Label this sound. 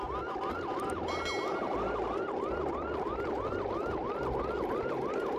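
siren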